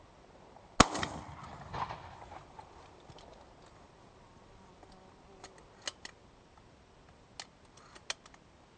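A single close, loud shotgun shot about half a second in, trailing off in a rolling echo. Several seconds later come a few small sharp clicks as the shotgun is handled.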